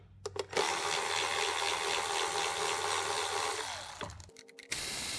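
A few light clicks as the socket goes onto an 8 mm ignition-coil bolt. Then a cordless electric ratchet runs steadily for about three seconds, backing the bolt out. It stops, and near the end it runs again briefly on the next bolt.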